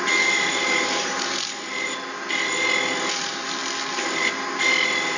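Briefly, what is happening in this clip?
CNC metal spinning lathe running, its forming roller pressing and rubbing on sheet metal spinning on the mandrel.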